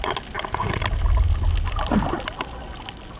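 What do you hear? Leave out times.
Water sloshing and bubbling around an underwater camera, heard muffled, with sharp clicks and splashy bursts now and then.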